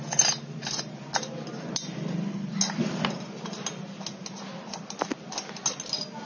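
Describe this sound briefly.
Light metallic clicks and clinks of a 4 mm Allen key working the cylinder bolts of a petrol chainsaw's new bore kit, metal tapping on metal at irregular intervals, over a low steady hum.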